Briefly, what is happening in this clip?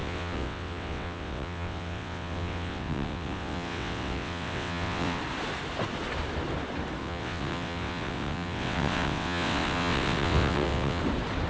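Sea waves breaking and washing over shoreline rocks.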